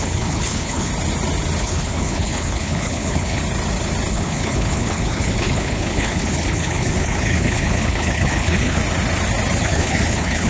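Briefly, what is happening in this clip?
A heavy engine idling steadily, a continuous low running sound with no change in speed.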